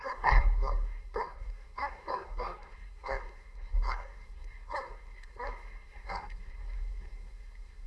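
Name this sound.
dog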